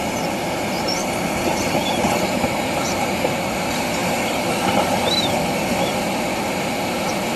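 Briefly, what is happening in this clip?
Steady rush of air over a glider's canopy in flight. Over it come short chirping tones from the cockpit's audio variometer, each rising and falling in pitch, irregular and mostly in the first two-thirds; they signal brief patches of lift.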